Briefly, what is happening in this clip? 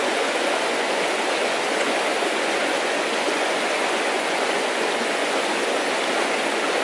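Small forest stream running over a low cascade.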